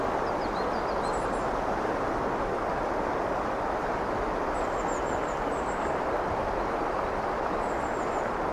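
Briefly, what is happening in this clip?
Steady rush of a clear mountain river flowing over stones.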